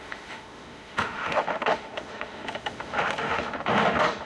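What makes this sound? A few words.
handling noise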